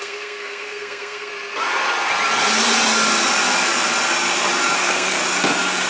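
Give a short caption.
Proscenic 820S robot vacuum cleaner starting up.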